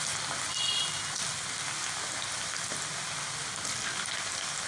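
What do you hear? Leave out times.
Par-boiled potato sticks deep-frying in very hot oil in a pan: a steady sizzle with scattered pops and crackles.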